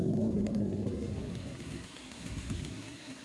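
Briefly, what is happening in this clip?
A 35 cc Moki M210 engine on a giant-scale P-51 Mustang model, running loud and steady at high revs.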